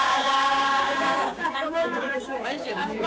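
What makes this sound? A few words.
crowd voices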